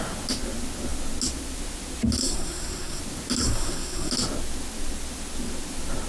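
A handful of faint computer mouse clicks, separate and roughly a second apart, over quiet room tone.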